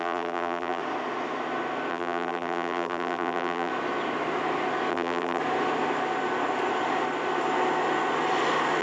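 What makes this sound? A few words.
diesel locomotive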